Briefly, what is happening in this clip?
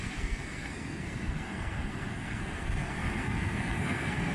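Small waves breaking and washing up a sandy beach.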